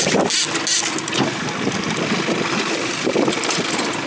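Fishing boat's motor running with wind buffeting the microphone, and a few short, sharp noises in the first second.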